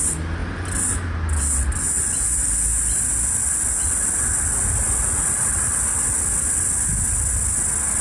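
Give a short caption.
Floury baker cicada (Aleeta curvicosta) calling.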